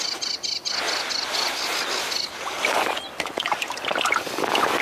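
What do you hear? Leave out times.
Rustling and knocks of fishing tackle being handled among dry reeds at the pond's edge.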